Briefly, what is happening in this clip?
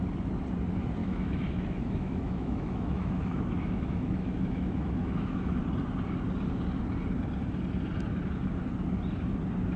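Steady low machinery drone with a constant hum, unchanging in level.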